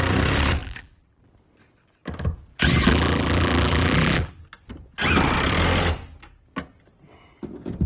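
Cordless impact tool driving the rear-seat floor bolts down on a pickup truck, in four short runs of about a second each with pauses between them.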